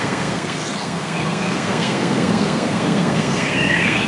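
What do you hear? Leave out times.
Birds chirping, scattered short high calls.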